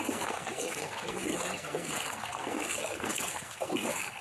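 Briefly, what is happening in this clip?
Legs wading through knee-deep floodwater, with a sloshing splash at each step in an uneven walking rhythm.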